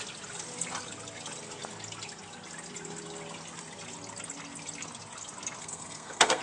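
Residual engine coolant trickling and dripping from the open water-pump mounting of a 3.3L V6 into a drain pan, a steady faint trickle, with one sharp click about six seconds in.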